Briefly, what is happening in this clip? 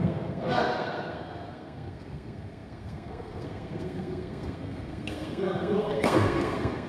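Badminton play: sharp, irregularly spaced racket hits on the shuttlecock and thuds of feet on the court.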